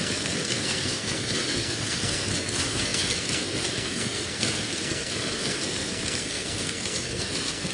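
Assembly members applauding by thumping their desks: a dense, steady patter of many knocks.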